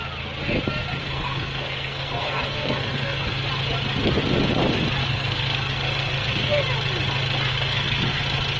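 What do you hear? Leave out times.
The engine of a miniature steam-style zoo train locomotive idling with a steady low hum.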